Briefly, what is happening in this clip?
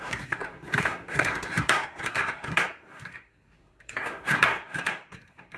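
Sun conure pushing and pecking at a metal baking pan on a countertop: irregular bouts of scraping and rattling tin.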